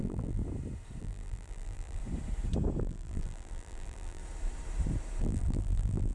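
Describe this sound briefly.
Wind buffeting the microphone, in gusts, over the faint steady running of the Mitsubishi 3000GT Spyder's power retractable hardtop as it cycles closed, roof panel and trunk lid moving together.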